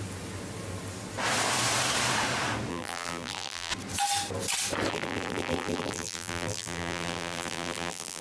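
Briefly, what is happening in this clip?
Close-up food-preparation sounds: plastic seasoning packets crinkling and tearing, with sauces and pickles squeezed and poured wetly onto a bowl of rice noodles.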